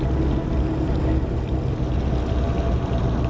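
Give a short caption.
Passenger ferry's engines running with a steady low drone as the boat cruises slowly into harbour, over a rush of wind and water.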